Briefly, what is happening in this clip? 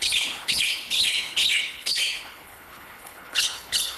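Javan myna (jalak kebo) calling: loud, sharp high notes in quick runs of several at a time.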